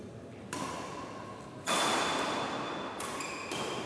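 Badminton rackets striking a shuttlecock in a rally, four sharp hits about a second apart with the last two close together, each ringing on in a reverberant hall.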